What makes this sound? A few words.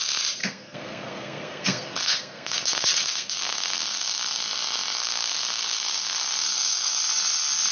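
MIG welder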